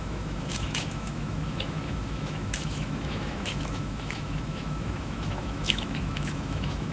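Close-up mouth sounds of a person eating fried rice vermicelli: chewing with scattered short clicks, over a low steady hum.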